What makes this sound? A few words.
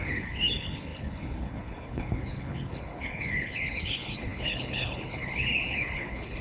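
songbirds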